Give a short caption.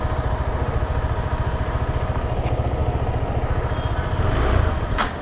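KTM 390 Adventure's single-cylinder engine running steadily at low revs.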